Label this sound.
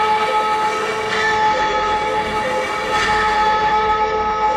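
church bell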